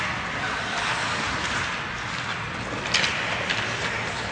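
Ice hockey rink ambience during a youth game: a steady wash of rink noise, with short sharp scraping sounds at the start and again about three seconds in.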